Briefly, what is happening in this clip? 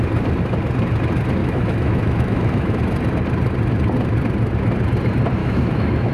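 Diesel locomotive engine running.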